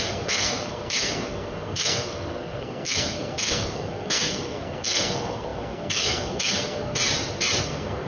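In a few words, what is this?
airbrush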